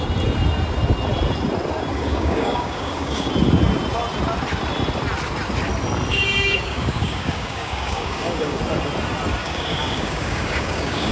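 Busy city street traffic: engines running and the chatter of passers-by, with a low rumble that swells loudest about three and a half seconds in. A short vehicle horn toot sounds about six seconds in.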